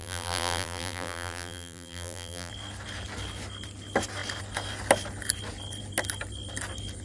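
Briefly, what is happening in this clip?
Puppies eating from a plastic bowl on a woven plastic tarp.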